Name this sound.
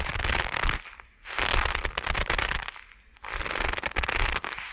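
leather gloves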